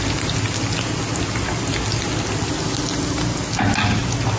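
Minced garlic and coriander sizzling in hot oil in a small frying pan, a steady hiss with small pops. A sharp clink about three and a half seconds in as the pan is lifted by its handle off the gas burner grate.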